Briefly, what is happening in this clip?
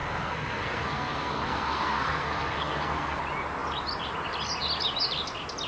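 Songbirds singing in short bursts of chirps several times, over the low rumble of a passing train moving away.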